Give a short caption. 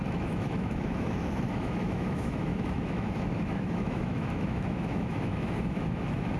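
Steady cabin drone of an Airbus A340-600's four Rolls-Royce Trent 500 engines and rushing airflow, heard inside the cabin as the airliner climbs out after take-off.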